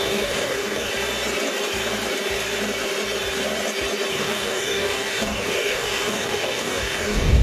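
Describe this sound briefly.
Electric hand mixer running at a steady speed, its beaters whisking cookie batter in a stainless steel bowl.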